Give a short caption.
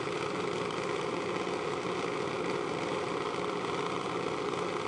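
Junior dragster's small single-cylinder engine idling steadily at the starting line, with no revving.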